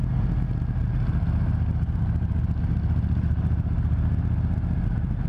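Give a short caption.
Several motorcycle engines rumbling steadily in a group, among them a Triumph Thunderbird Storm's parallel twin.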